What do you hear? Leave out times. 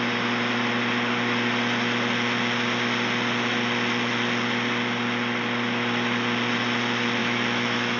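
Analog television static.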